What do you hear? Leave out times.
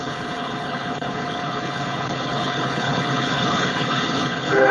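Freight train passing at a grade crossing.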